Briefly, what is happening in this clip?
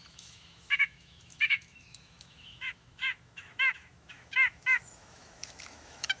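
White-breasted nuthatch calling.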